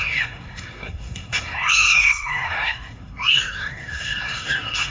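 Newborn Shih Tzu puppies squealing and whining: several high-pitched cries that rise and fall in pitch, the longest about a second long near the middle, with short rustling snuffles between them.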